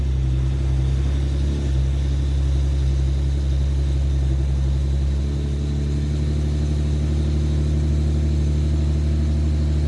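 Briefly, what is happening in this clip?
Infiniti G37's V6 engine starting.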